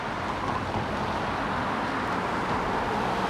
Soundscapes > Urban
High Street Evening Traffic
High street traffic, recorded on a sunny Saturday evening in spring. Cars, bustle, even some shouting.